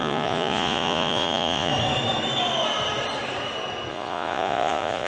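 Game sound from a basketball court: a ball bouncing on the hardwood floor, with long high squeaks and crowd noise in the arena, and a few sharp knocks near the end.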